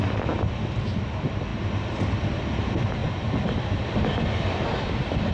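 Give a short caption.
Passenger train running along the track, heard from inside the coach: a steady rumble of wheels on rails with frequent clicks and knocks.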